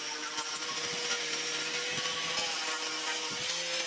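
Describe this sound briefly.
Angle grinder running steadily with a constant whine, its disc grinding a thin steel plate to clean it as surface prep before welding.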